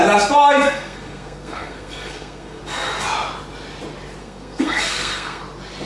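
A short voiced grunt of effort in the first second, then heavy breathing with a few breaths out, from a person working through a set of dumbbell exercises.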